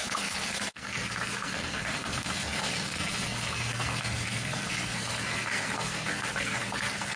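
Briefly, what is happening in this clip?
Hot oil sizzling and crackling around a marinated chicken leg shallow-frying in a pan.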